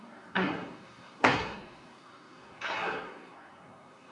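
A loaded barbell banging down in a weightlifting gym. The loudest, sharpest slam comes a bit under one and a half seconds in and rings briefly, with two softer, longer bangs about a second before and a second after it.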